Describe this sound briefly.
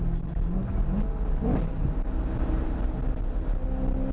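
Supercharged BMW M3 engine heard from inside the cabin, climbing in pitch under acceleration and dropping off sharply when the throttle is lifted or a gear is changed.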